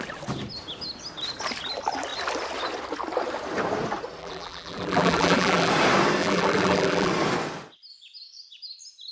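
Birds chirping over a steady background noise. A louder, even rushing noise comes in about five seconds in and cuts off abruptly near the end, leaving only thin high chirps.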